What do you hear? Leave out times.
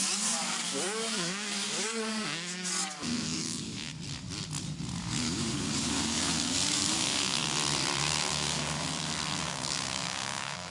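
Dirt bike engines revving up and down, their pitch rising and falling as the bikes ride the jumps.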